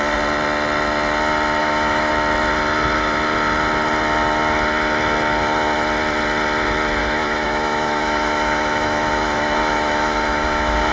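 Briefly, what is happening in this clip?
Jawa 20 Pionýr moped's 50 cc single-cylinder two-stroke engine running at an even cruising speed under way, its pitch holding steady.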